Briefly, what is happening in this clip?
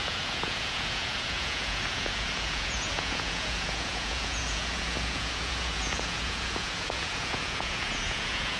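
Steady rushing of a forest stream, with a few faint, short, high chirps and small clicks.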